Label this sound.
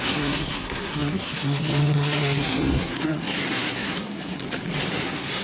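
plastic bag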